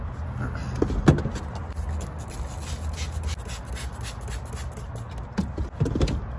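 Rustling and a few sharp knocks as someone moves about and handles things at an open minivan door, over a steady low rumble.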